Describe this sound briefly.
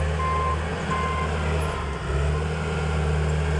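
John Deere 450H crawler dozer's diesel engine working hard as it pushes against a tree.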